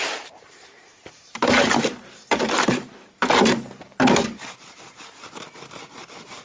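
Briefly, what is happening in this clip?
A steel shovel working wet concrete into a brick fire pit.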